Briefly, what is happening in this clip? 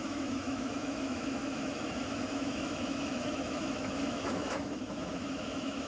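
Diesel engine of a hydraulic knuckleboom log loader running with a steady drone while its grapple handles pine logs.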